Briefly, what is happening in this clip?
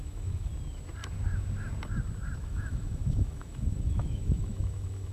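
Outdoor field ambience.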